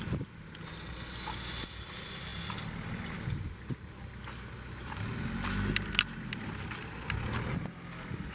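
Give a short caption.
Wind rumbling on the camera microphone, swelling and easing in gusts, with a few scattered clicks over it.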